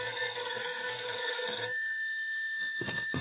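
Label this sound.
telephone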